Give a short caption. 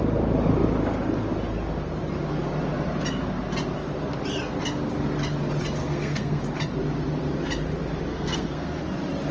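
Steady low mechanical hum.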